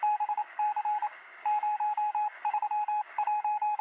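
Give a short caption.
Morse code beeps.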